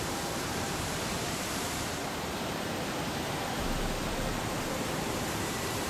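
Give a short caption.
Loud, steady rush of a fast mountain creek tumbling over rocks.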